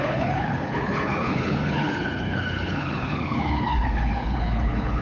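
Kamikaze-type fairground swing ride running, with a siren-like wail that slides up in pitch, falls back, and begins to rise again. A low rumble with a few thumps joins about two-thirds of the way through.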